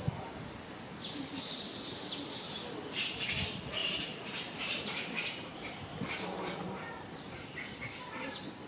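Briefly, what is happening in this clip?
Insects droning in one steady high tone.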